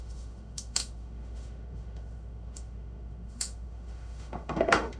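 Closed folding pocket knives clicking and clacking as they are handled and picked up off a rubber mat. A sharp click comes about a second in, then a couple of lighter ticks, then a louder clatter near the end.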